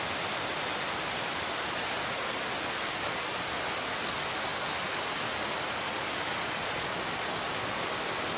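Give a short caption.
Makita angle grinder with a grinding cutter blade cutting and grinding a stone slab.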